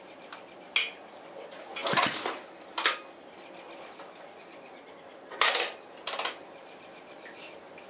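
Freshly rebuilt Honda CB360 motorcycle engine being started: about six short, sharp bursts at irregular intervals without the engine settling into a steady run.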